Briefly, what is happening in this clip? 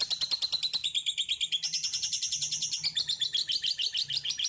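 Lovebird ngekek: a long, very rapid, high chattering trill that runs almost without a break.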